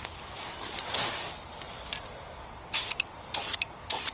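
Aerosol spray-paint can giving three short bursts of spray between about two and a half and four seconds in, with a brief hiss just at the start.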